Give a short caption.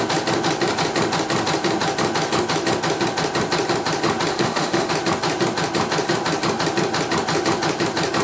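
CNY portable computerized embroidery machine stitching a design: a rapid, steady patter of needle strokes as the embroidery unit moves the hoop. After repair of a no-power fault, it runs very smoothly.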